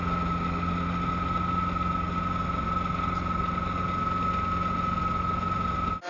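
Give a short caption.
Helicopter cockpit noise during a practice simulated-engine-failure landing: engine and rotor running with a steady whine.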